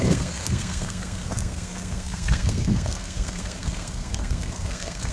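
Water splashing and gurgling along the hull of a Hobie Tandem Island sailing kayak under sail, with a low rumble of wind on the microphone and scattered small splashes.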